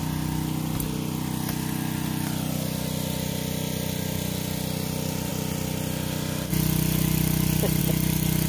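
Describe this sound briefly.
Small engine of a portable generator running steadily, a constant hum.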